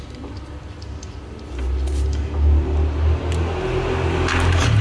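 A motor vehicle's engine running, a low rumble that comes in about two seconds in and grows louder toward the end, with a few light clicks near the end.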